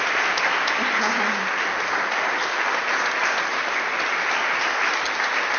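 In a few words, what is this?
applause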